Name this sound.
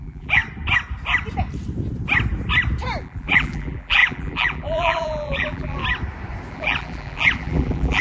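dog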